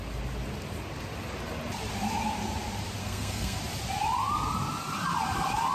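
Emergency vehicle siren wailing, starting faint about two seconds in, then swooping up, down and up again in pitch, over a steady low rumble of street traffic.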